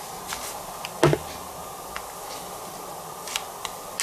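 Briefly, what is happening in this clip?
Light, scattered clicks and taps of plastic headphones being handled and turned over.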